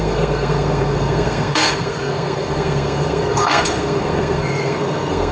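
Two short sharp knocks of small objects being handled and set down on a wooden desk, about two seconds apart, the second followed by a quick rattle, over a steady low hum.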